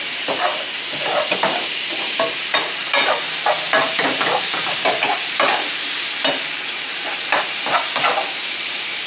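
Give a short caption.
Peaches in butter, brown sugar and brandy sizzling in a stainless steel skillet as a wooden spoon stirs and scrapes them.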